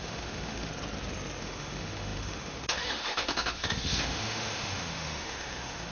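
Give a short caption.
Engine sound of a tractor idling steadily.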